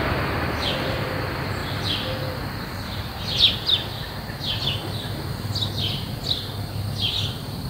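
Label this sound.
airplane, birds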